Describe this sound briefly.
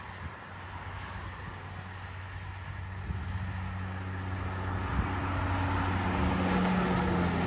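Highway traffic with diesel semi trucks passing close by.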